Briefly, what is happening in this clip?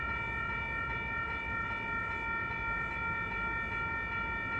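Railway level crossing warning bells ringing steadily, their bell-like tones held without a break, over a low rumble.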